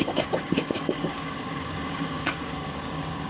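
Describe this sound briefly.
Kitchen utensils knocking and tapping against a plastic box as a sticky Marie-biscuit, ghee and sugar sweet mixture is pressed into it.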